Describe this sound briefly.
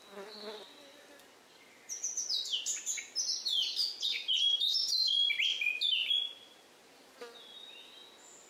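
Songbirds singing: three long bouts of rapid, high-pitched notes that each sweep downward, with short pauses between the bouts.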